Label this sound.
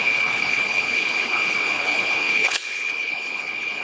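airsoft pistol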